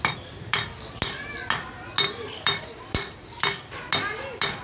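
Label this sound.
hammer on stone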